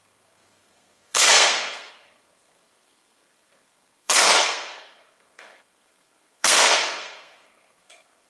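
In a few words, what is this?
air pistol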